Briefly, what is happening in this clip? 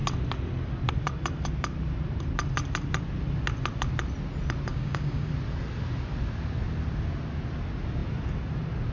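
Steady low rumble of street traffic.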